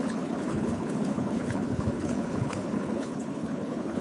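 A steady low humming rumble with a few faint light clicks, like hands and a spoon at a steel plate and bowl while eating.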